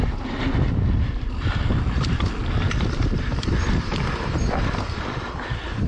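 Wind buffeting the microphone over the rolling rumble of a Marin Alpine Trail XR mountain bike's tyres on a dry dirt trail, descending at speed, with frequent clicks and clatter from the bike over bumps.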